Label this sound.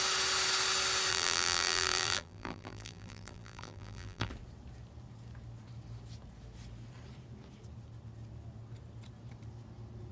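drill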